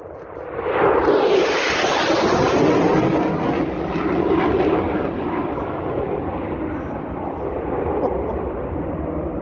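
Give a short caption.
Military jet flying low overhead.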